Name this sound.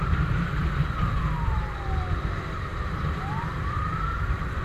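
siren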